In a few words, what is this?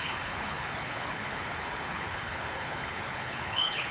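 bird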